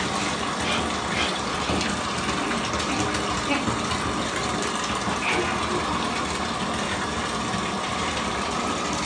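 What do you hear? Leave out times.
Bathtub tap running, water pouring steadily into a partly filled tub.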